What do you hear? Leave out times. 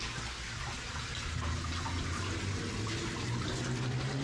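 Shallow creek water running and splashing along the floor of a concrete box culvert and dropping in a small waterfall at its outlet into the creek bed, echoing inside the culvert.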